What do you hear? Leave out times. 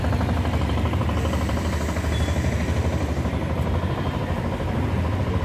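A small vehicle engine idling, a fast, even clatter that runs on steadily, over street noise.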